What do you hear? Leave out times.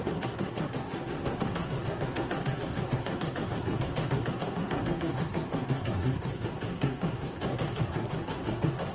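CNY E900 computerized embroidery machine stitching a design: a steady, rapid needle clatter as the embroidery arm moves the hoop under the needle.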